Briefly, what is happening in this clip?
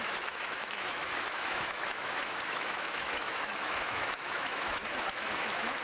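A large audience applauding steadily, many hands clapping in a dense, even patter.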